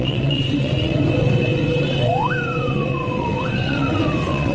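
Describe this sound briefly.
A siren wailing over busy road traffic.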